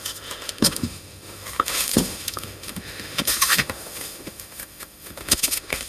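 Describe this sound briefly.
Etekcity collapsible plastic LED camping lantern being handled, pulled open and pushed shut: scattered sharp clicks and knocks of its plastic body, with stretches of rustling from the plastic wrapping.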